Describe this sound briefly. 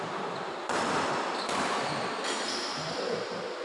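Badminton doubles rally: about six sharp racket hits on the shuttlecock at uneven intervals, each ringing briefly in the hall, with short high shoe squeaks on the court floor between them.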